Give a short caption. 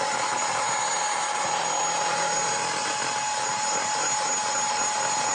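Electric hand mixer running steadily, its beaters whipping coffee and a little water in a glass container until it turns thick and frothy like frosting. The motor gives a continuous, even whine.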